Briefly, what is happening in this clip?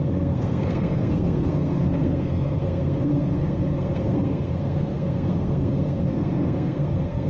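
Cabin running sound of a JR Hokkaido 721 series 0-subseries electric multiple unit, the type with thyristor phase-control traction, running steadily along the line. It is a loud, even low rumble with a steady hum.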